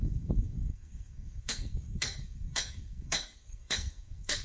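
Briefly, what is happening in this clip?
Hammer striking a steel chisel to chip away brickwork at the edge of a wall opening.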